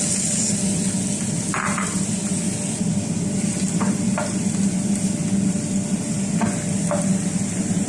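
Chopped onion and garlic sizzling in hot oil in a nonstick frying pan, stirred with a wooden spoon that knocks against the pan in a few sharp taps.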